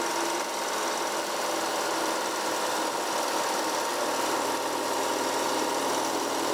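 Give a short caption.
Vehicle engine running steadily at road speed under a constant hiss, its pitch drifting gently up and down through the bends.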